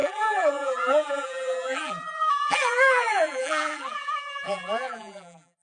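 Jack Russell Terrier howling along to a recording of its own howl, in long howls whose pitch wavers up and down, broken off a few times, then cutting off suddenly near the end.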